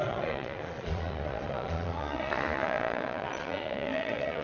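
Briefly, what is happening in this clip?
Echoing gymnasium with voices talking and a few irregular low thuds of a ball bouncing on the hardwood floor.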